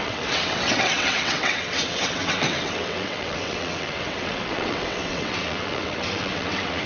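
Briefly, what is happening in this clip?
Electric arc welding of door handles.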